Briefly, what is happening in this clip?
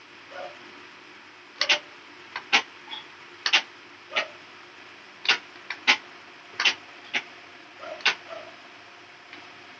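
Toy RC car transmitter's control levers clicking as they are pressed and released, about fifteen light clicks at uneven intervals.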